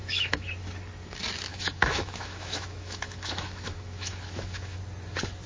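Ferret scrabbling and rustling about in a playpen among cardboard boxes and mesh: scattered scratches and clicks, with a louder rustle about two seconds in, over a steady low hum.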